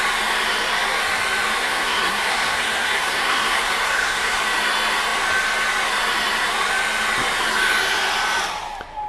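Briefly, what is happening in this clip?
Handheld hair dryer running steadily, a rush of air with a steady whine, used to dry a thin, water-thinned layer of acrylic paint on a canvas.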